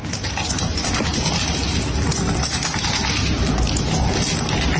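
A cat and a white duck eating dry pet food from a metal plate: a dense run of quick, irregular clicks and crunches as bill and teeth work at the kibble on the metal.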